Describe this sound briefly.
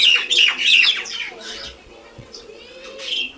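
Javan mynas calling: two loud bouts of rapid, harsh chattering, with a quieter run of whistled notes between them.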